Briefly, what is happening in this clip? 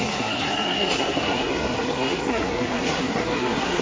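R160 subway train pulling out of the station.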